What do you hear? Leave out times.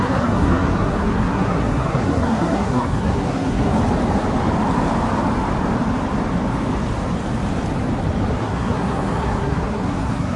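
Steady low rumble of outdoor traffic noise, swelling a few times as if vehicles were passing.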